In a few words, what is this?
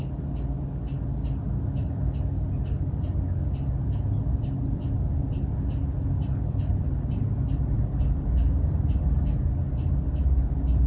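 cricket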